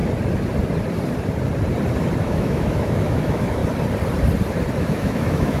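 Sea surf breaking and washing up a sandy beach: a steady, low rushing noise.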